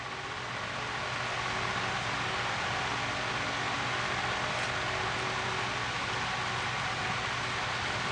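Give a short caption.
Steady hiss of an electric fan running.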